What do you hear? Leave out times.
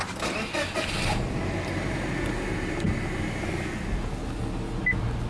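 Subaru Legacy B4 2.0GT's EJ20 turbocharged flat-four being started.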